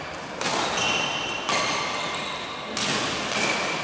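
Badminton rally: rackets striking the shuttlecock three times about a second apart, each hit a sharp smack that rings on in the large hall.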